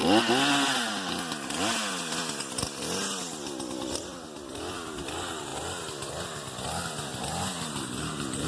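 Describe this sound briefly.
Jonsered two-stroke chainsaw running, its throttle revved up and down again and again in quick blips.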